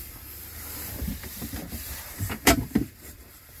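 A cupboard door being opened, with soft knocks and one sharp click about two and a half seconds in, over low rumbling handling noise.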